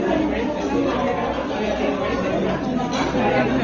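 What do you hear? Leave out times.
Chatter of several people talking at once, overlapping voices with no single clear speaker.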